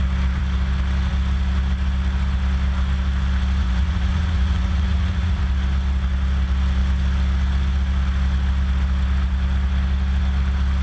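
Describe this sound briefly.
Hovercraft running at a steady cruise over water: its engine and fans make a loud, constant low drone with an even rushing noise above it, unchanging in pitch or pace.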